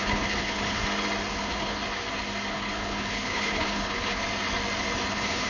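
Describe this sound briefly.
Electric sander running steadily, sanding a glued leather knife sheath: a constant motor hum with an abrasive hiss.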